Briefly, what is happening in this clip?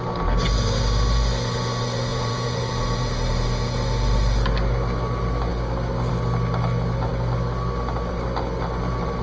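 Drill press running with a steady hum while an abrasive pad in its chuck engine-turns a metal dash insert.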